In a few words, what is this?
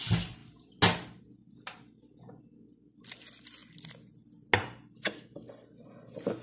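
dough mixing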